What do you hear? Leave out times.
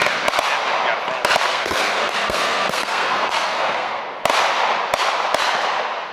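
Fireworks being set off from the ground: a fast, irregular run of sharp bangs from launches and bursts over a steady rush of noise.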